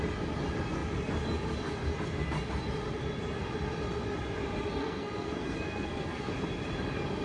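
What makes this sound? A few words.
freight train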